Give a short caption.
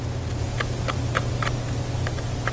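Small screwdriver working the tiny outer housing screws out of a Canon Rebel DSLR's body: faint, irregular light clicks, over a low steady hum.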